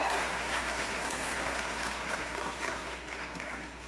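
Audience applause from a crowd, fading away over the few seconds.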